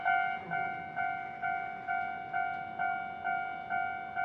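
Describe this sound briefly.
Japanese level-crossing warning bell ringing its steady, rapid two-tone 'kan-kan' beat.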